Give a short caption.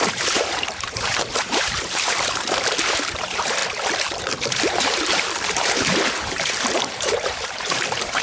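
Lake water rushing, splashing and gurgling along the wooden hull of a Welsford Pathfinder sailing dinghy under way.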